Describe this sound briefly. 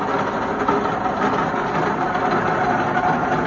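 A 38 mm pillar drilling machine running with no load, its motor and V-belt pulley drive turning the spindle with a steady mechanical hum.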